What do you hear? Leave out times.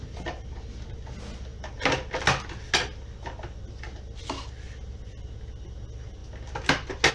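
Plastic hand vegetable slicer clacking as boiled eggs are pushed across its blades with the plastic food holder to dice them.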